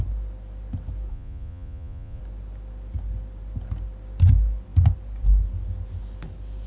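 Computer mouse clicks and keyboard keystrokes, a few scattered clicks with two louder, deeper knocks about four and a half and five seconds in, over a low steady hum.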